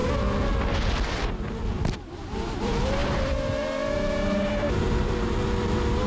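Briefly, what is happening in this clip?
The brushless motors and 5-inch propellers of a 250-size FPV racing quadcopter whine as it flies, over a rushing wind noise. The pitch rises and falls with the throttle.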